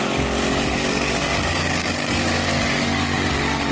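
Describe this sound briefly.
Hot rod engine held at high, steady revs during a burnout on a drag strip, with a continuous hiss of spinning tires.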